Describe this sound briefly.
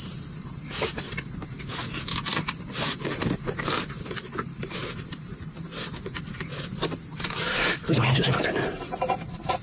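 Crickets chirping in a steady high trill, over scattered clicks and knocks of car parts and tools being handled.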